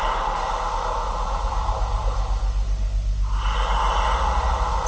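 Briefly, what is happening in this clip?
Dark ambient horror soundscape.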